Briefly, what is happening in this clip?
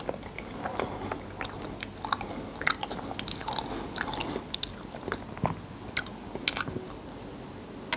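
A person biting and chewing kkul-ppang (Korean honey-glazed bread sprinkled with sesame seeds): irregular crunching and mouth clicks.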